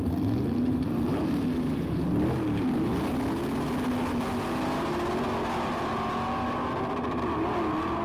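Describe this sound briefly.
Several gasser drag cars' engines idling and blipping the throttle in the staging lanes.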